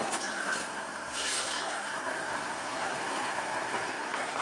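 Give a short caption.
Toronto Flexity Outlook streetcar on its track.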